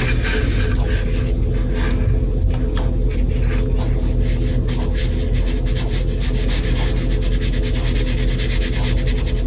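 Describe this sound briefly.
Small paintbrush rubbing and dabbing acrylic paint onto a wooden canvas panel: faint scratchy strokes over a steady low hum.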